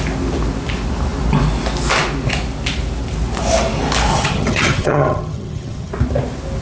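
Baralho cigano fortune-telling cards being shuffled and handled, a run of quick flicks and taps, with one louder knock about four and a half seconds in before the handling goes quieter.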